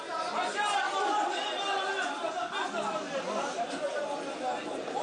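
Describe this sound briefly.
Many people talking over one another at once: a steady hubbub of chatter with no single voice standing out.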